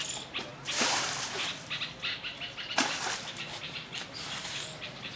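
Water tipped out of a metal pan, splashing into a leafy bush and onto the ground, with leaves rustling and crackling. There are two sharper, louder splashes about one and three seconds in.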